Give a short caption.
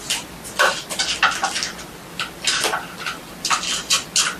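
Kittens play-wrestling in a fabric cat bed.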